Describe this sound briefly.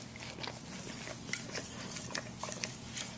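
A dog licking a ceramic plate, its tongue lapping and clicking against the glazed surface in a quick, irregular patter.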